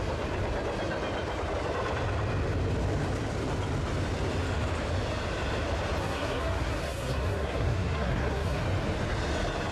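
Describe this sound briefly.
Union Pacific double-stack container freight train rolling past: a steady rumble and clatter of steel wheels over the rail joints.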